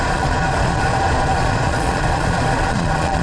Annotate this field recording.
water flowing in the pipe feeding the radiator. two superlux cardioid mics pushed against the pipe.